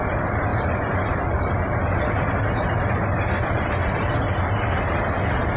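Fast-flowing floodwater rushing past: a steady, even rush with a deep rumble underneath.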